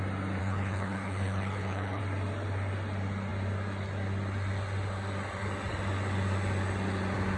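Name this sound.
dump truck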